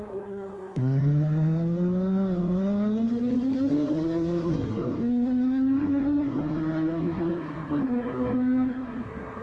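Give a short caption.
Nissan Skyline R34 GT-R's twin-turbo RB26 straight-six, through an HKS exhaust, pulling hard through the gears: the engine note climbs and dips at each upshift.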